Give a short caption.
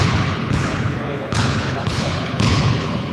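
Basketball game sounds: the ball bouncing on the court with repeated thuds throughout, mixed with players' voices calling out.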